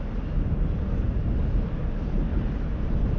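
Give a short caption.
Wind buffeting the microphone as a steady low rumble.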